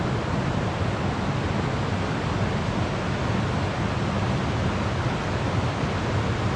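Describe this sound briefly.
Slow-flowing river water, a steady even flow with no distinct splashes.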